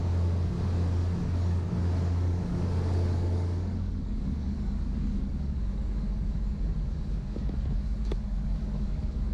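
Cabin cruiser's engines running under way, with the wake water rushing behind the stern. About four seconds in, this changes to a duller, steadier low engine drone with less water hiss.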